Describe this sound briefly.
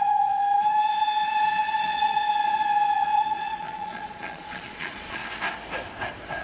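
A TKt48 steam locomotive's whistle gives a short rising note.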